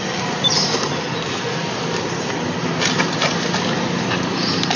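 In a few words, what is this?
insects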